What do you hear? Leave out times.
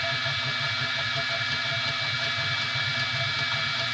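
3D printer running: a steady machine sound of several held whining tones over an even hum, with a few faint clicks.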